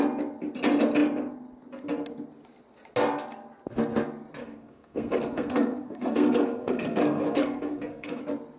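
Sheet-metal camping stove being shaken and banged about, clanging and rattling with a ringing metallic tone, as loose ash and hardened creosote are knocked out of it; one sharp loud clang comes about a third of the way in.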